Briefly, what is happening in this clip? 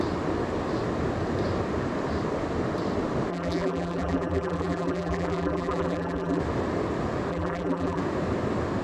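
Steady rush of flowing river water.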